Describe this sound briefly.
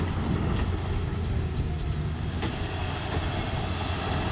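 Heavy equipment engine running steadily with an even, deep hum.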